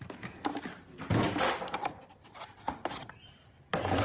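Plastic fuse-box cover in a Mercedes W164 engine bay being unclipped and lifted open: a series of clicks and knocks, the loudest about one and a half seconds in.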